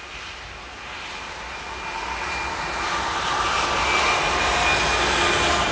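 A lash-up of BNSF GE diesel locomotives, two C44-9Ws and an ES44AC, approaching and passing under power. The sound grows steadily louder, with a steady high whine over the engine noise.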